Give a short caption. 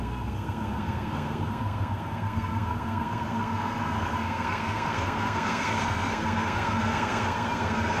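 Car engine and tyre noise inside the cabin of a moving car.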